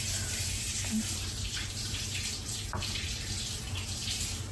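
Steady hiss of running water from a kitchen tap. A chef's knife knocks sharply on a wooden cutting board about two and a half seconds in, and more faintly near the end, as it slices through a block of muk jelly.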